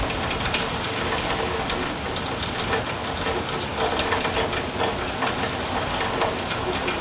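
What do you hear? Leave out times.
Steady heavy rain falling, with many small raindrop taps through the hiss, picked up by a webcam microphone.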